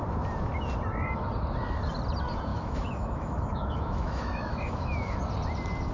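Birds chirping and calling on and off, short rising and falling notes, over a steady low rumble.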